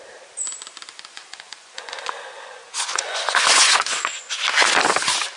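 A printed paper sheet rustling and crackling as it is handled close to the microphone. It is faint at first, with a few light clicks, then turns loud and irregular about two and a half seconds in.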